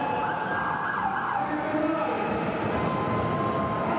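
A vehicle siren sounds in a few falling sweeps over the first second and a half, then holds a steady tone near the end.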